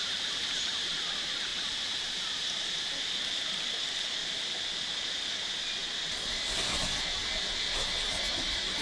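Steady high-pitched drone of a forest insect chorus. A couple of short, sharp clicks come near the end.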